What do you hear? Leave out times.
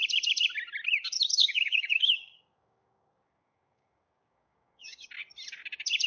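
Southern house wren singing.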